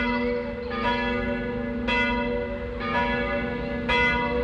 Stoppenberg, Essen, Deutschland - essen, stooenberg, st. nikolaus church, bells
An der St, Nikolaus Kirche. Die 12 Uhr Stundenglocke und anschließend das lange 12 Uhr Geläut gepaart mit den Glocken der unweiten Thomaskirche. Gegen Ende Anfahrt und Parken eines getunten Pkw's.
At the St. Nikolaus Church. The sound of the 12 0 clock hour bell plus the bells of the nearby Thomas church. At the end he sound of a tuned car driving close and parking.
Projekt - Stadtklang//: Hörorte - topographic field recordings and social ambiences
Essen, Germany, 29 April 2014, 12:00